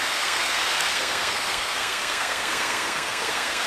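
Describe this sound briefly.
Small waves breaking and washing up a sandy beach: a steady, even hiss of surf.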